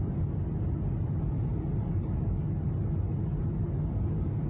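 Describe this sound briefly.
Steady low drone of an airliner in flight, heard from inside the passenger cabin: engine and airflow noise with no breaks.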